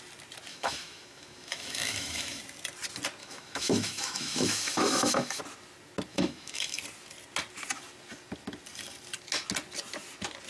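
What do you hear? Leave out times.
A Fast Fuse adhesive applicator run along the edges of paper.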